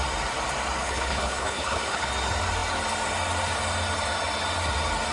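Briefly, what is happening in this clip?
Electric pipe threading machine running steadily.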